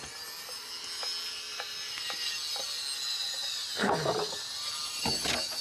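Electric saw running with a high whine and cutting into timber, the whine dragging down under load. The two loudest cuts come about three and a half and five seconds in.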